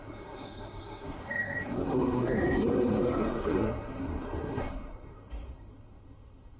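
Passenger doors of a JR Hokkaido 733 series electric train closing at a station stop: two short beeps, then the doors sliding shut and meeting with a knock about three and a half seconds in, over a steady low hum in the car.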